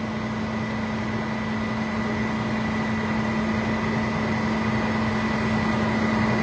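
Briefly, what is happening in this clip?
Steady engine drone, growing gradually louder.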